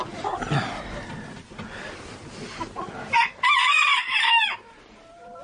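Chickens calling: a loud, drawn-out call about three seconds in, and another that starts near the end.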